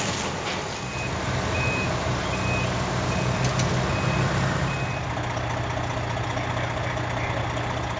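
A truck's reversing alarm beeps about six times at an even pace, over the steady low drone of a heavy engine running.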